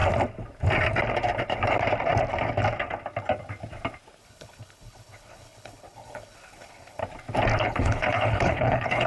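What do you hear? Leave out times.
Wire box-style crab trap rattling and knocking underwater as a sea lion tugs at the bait inside it, heard muffled through a GoPro housing.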